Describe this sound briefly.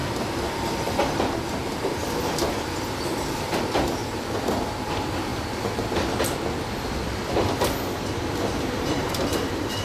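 Gakunan Railway electric train running along the line, its wheels rumbling and clicking over the rails. There are two short horn toots.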